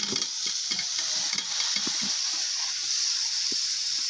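Boiled hog plum pieces tipped into hot mustard oil and spice paste in a metal pot, frying with a steady sizzling hiss. Knocks of the pieces landing come mostly in the first two seconds.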